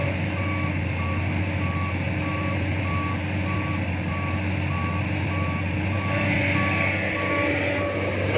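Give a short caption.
Diesel engines of a hydraulic excavator and dump trucks running steadily.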